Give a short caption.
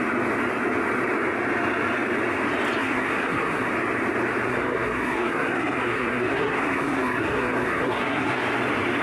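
Steady road and tyre noise heard inside a car cruising at motorway speed, with a low steady drone underneath.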